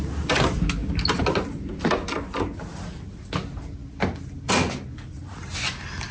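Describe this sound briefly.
Footsteps and scattered knocks and thuds in a small tiled room.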